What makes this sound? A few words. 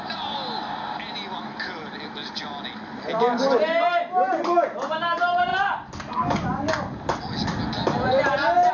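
shouting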